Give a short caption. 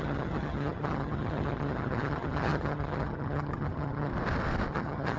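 Strong wind buffeting the microphone.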